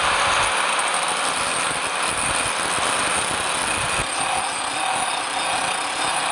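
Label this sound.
angle grinder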